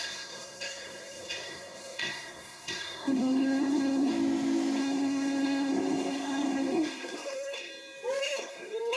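Steam locomotive of the QJ 2-10-2 class (IAIS #6988) approaching. Its bell rings about one and a half strokes a second, then a long chime-whistle blast of several low notes sounds for nearly four seconds. Shorter whistle toots that swoop in pitch follow near the end, over hissing steam.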